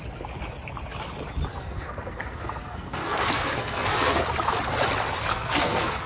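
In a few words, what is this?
wading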